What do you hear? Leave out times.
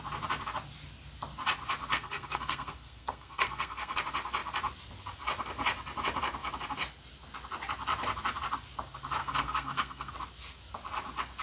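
A coin scratching the latex coating off a scratch-off lottery ticket.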